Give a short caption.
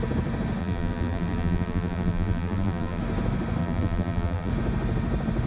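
Helicopter engine and rotors running steadily, heard from inside the cabin as it lifts off and climbs, with a steady whine over a low rumble.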